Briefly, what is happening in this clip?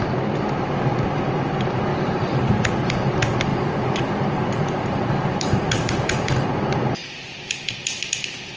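Small click-type torque wrench clicking in quick clusters of sharp clicks as the cylinder-head bolts of a miniature V8 model engine are brought to torque.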